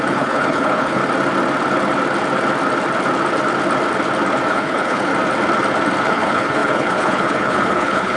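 Motor-driven 1.5 kg rotor spinning steadily at about 1100 RPM: an even whir with a constant high whine in it.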